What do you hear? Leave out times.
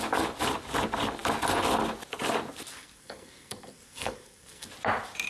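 Steel blade segments knocking and clinking against a wooden workbench and each other as they are handled and slid onto a steel wire cable, with short scrapes in between. The knocks come at irregular intervals.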